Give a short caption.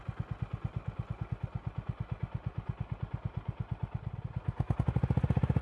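Honda GB350's air-cooled single-cylinder engine.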